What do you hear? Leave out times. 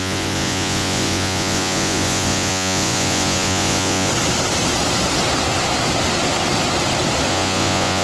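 Waterfall and creek cascades pouring over rock ledges.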